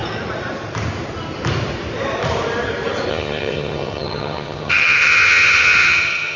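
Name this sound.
buzzer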